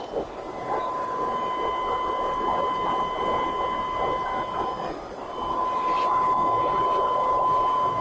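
Steady aquarium aeration running in the fry tanks: a constant high whine over a rushing, bubbling noise, a little louder near the end.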